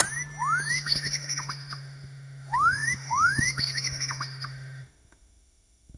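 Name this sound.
toy speaker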